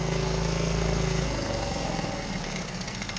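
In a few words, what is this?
small engine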